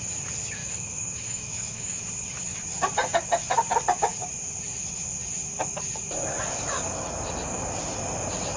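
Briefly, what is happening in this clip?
Steady chorus of night insects, crickets.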